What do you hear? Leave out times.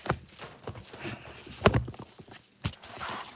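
Irregular clicks and knocks from objects being handled.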